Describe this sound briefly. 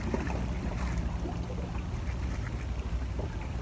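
Small sea waves lapping and trickling against shoreline rocks, over a low steady rumble, with a few faint scattered clicks.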